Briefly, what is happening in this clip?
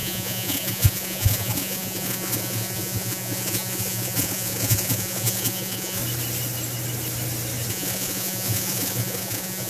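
A heavy diesel truck engine idling with a steady low hum that swells and fades a little in loudness. Faint bird chirps come through now and then.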